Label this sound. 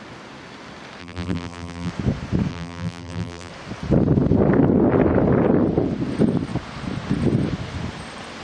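wind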